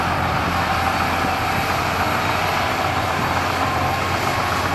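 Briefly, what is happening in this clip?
Shantui DH17C2 crawler bulldozer's diesel engine running steadily under load while pushing dirt.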